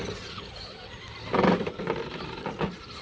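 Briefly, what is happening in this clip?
Enduro Trail Walker RC crawler truck's electric motor and gears whining, the pitch rising and falling with the throttle as it crawls over logs and rocks.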